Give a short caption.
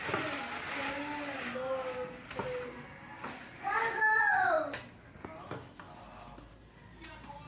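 Plastic bag crinkling as a frozen cow's foot is unwrapped.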